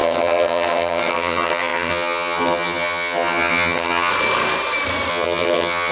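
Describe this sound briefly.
Electric mixer running steadily in a bowl of cookie dough, its motor whine dipping in pitch briefly a few times as the beaters meet resistance, with an uneven churning of the beaters through the dough.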